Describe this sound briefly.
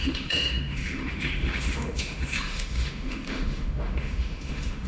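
Metal fork scraping and clinking against a ceramic plate.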